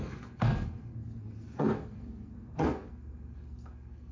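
Three sharp knocks about a second apart as objects are set down or moved on a hard surface, followed by a faint click.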